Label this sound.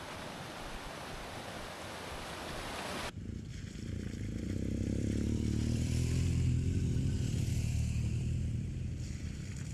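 motorcycle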